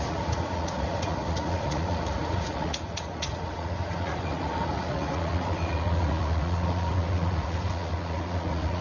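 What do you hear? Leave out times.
Steady low rumble of a busy noodle-stall kitchen.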